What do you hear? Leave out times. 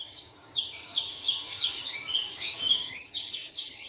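Sunbirds singing: rapid, high-pitched twittering and trilling notes, almost unbroken, with a couple of brief pauses.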